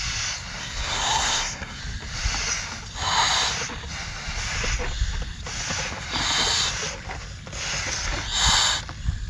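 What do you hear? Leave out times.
Several children blowing up rubber balloons by mouth.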